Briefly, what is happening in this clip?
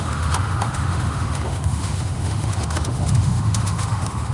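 Strong wind blowing hard across the microphone: a steady low rumble of buffeting that swells and eases in gusts.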